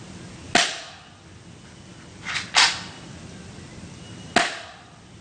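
Airsoft Beretta pistol firing three shots, each a sharp snap, about two seconds apart, with a faint click just before the second.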